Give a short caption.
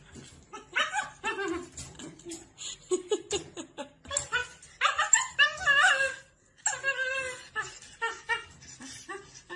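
A puppy whining and yowling in repeated short, wavering calls.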